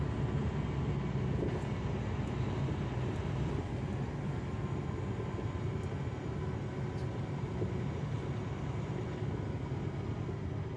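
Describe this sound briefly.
Caterpillar C13 ACERT diesel engine and ZF Ecomat automatic transmission of a 2009 NABI 40-SFW transit bus, heard from inside at the back while the bus drives.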